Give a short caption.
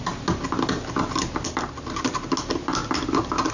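Back edge of a scalpel blade scraping old leatherette adhesive off a Kodak Retina IIIS's oxidized aluminium body casting, in many short, irregular strokes.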